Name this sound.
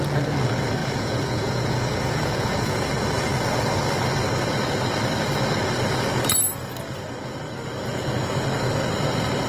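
brazing torch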